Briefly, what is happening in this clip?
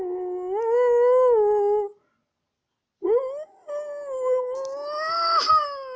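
Small terrier howling.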